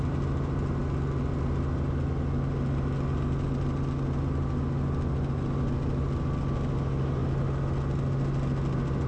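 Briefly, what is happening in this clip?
Helicopter engine and rotor running steadily, heard from inside the cabin as a loud, even low hum.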